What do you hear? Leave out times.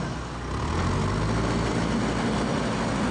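JCB backhoe loader's diesel engine working, revving up and easing back several times as the machine moves and pushes soil.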